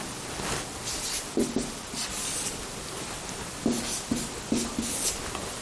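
Marker pen writing on a whiteboard: faint scratchy strokes, with a few light taps of the tip on the board about one and a half seconds in and several more between three and a half and four and a half seconds in.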